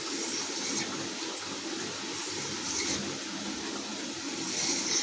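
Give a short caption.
Steady sizzle of mathri (flaky dough snacks) deep-frying in hot oil, with a few short scraping sounds of a knife cutting strips through a rolled dough sheet on the counter.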